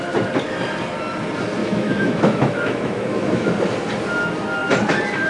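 A train in motion heard from inside the carriage: a steady running noise with irregular clacks of the wheels over the rail joints and brief high wheel squeals.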